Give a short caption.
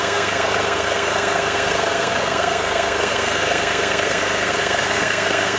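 Outboard motor of a Neptun 22 sailing yacht running steadily under way, driving the boat upstream against the river current.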